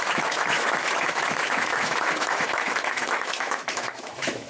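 Audience applauding, dense clapping that thins to a few scattered claps about four seconds in.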